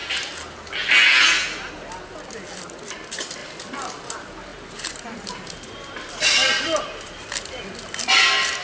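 Bamboo arrows being pulled in handfuls out of a straw teer target, a scraping, rattling rustle of shafts through straw, heard three times: about a second in, and twice near the end.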